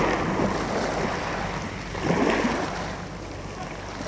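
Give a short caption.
Sea waves washing in and drawing back: about five swells of rushing surf.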